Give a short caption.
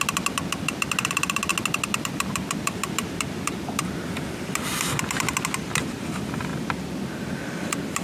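Multiplier fishing reel clicking in quick ratcheting runs under the load of a hooked catfish on a hard-bent rod.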